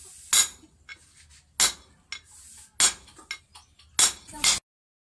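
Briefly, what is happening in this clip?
Striker's sledgehammer blows on a handled forging tool set on red-hot steel at the anvil.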